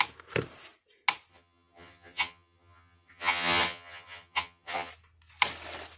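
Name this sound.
fence energizer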